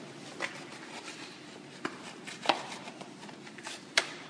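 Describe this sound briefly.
Yellow padded mailer envelope being handled and opened by hand: paper crinkling and rustling, with irregular sharp clicks and taps scattered throughout.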